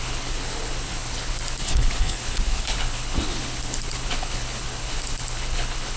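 Computer keyboard keystrokes and mouse clicks during code editing, coming a few at a time in short groups with pauses between, over a low steady hum.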